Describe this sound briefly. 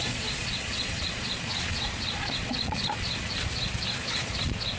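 Food-preparation handling: a plastic bag rustling, with clicks and knocks of a ladle and pot.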